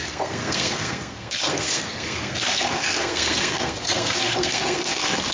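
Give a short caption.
Milk squirting in quick streams from a cow's teats into a steel pail partly full of foamy milk, as the cow is milked by hand.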